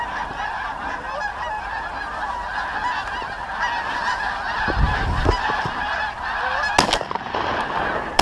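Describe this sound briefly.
A large flock of wild geese honking in a dense, continuous chorus.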